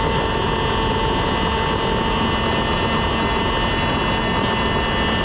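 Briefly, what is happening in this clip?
125cc TaG two-stroke kart engine at racing speed.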